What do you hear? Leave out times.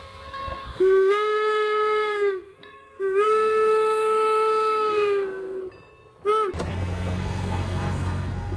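Steam locomotive hauling a passenger train: a steady low rumble of the running train.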